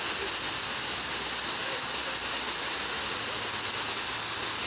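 A waterfall with several cascades pouring over a rock face into a pool, giving a steady, even noise of falling water.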